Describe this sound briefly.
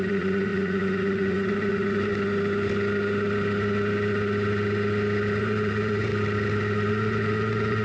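Simson Schwalbe KR51/2 scooter's 50 cc two-stroke single-cylinder engine running under way at a steady pitch.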